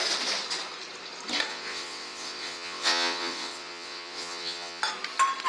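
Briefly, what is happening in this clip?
Hot oil sizzling steadily in a metal kadai as vegetables fry, with a slotted metal ladle scraping and clinking against the pan now and then.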